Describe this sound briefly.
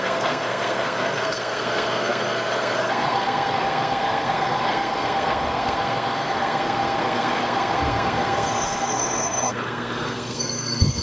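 Drill press running as a twist drill bores into a block of cold-rolled steel: a steady machine hum with a whine.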